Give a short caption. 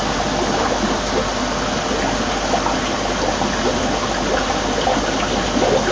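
Steady rush of aquarium water from filtration and aeration, with a low steady hum underneath.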